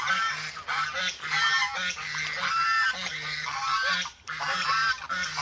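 A flock of domestic geese honking, many short calls overlapping one after another, with a brief lull a little past three and a half seconds in.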